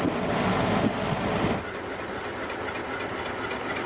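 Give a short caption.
Car driving along a road, its engine and road noise rumbling loudly with wind buffeting.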